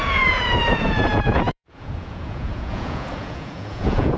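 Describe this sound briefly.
An emergency vehicle's siren wailing, one slow rise and fall in pitch, over steady wind and street noise.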